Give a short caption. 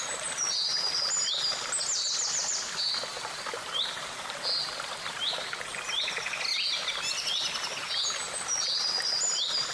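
Small birds chirping and trilling, many short calls in quick runs over a steady hiss.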